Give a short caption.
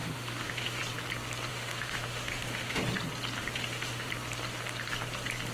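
Coated pieces of meat deep-frying in a pan of hot oil.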